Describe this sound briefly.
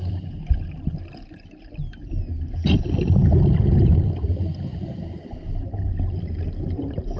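Scuba diver breathing through a regulator underwater, heard close to the camera.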